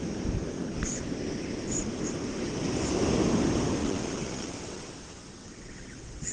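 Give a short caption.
Ocean surf breaking on a sandy beach, swelling louder as waves come in, with wind buffeting the microphone.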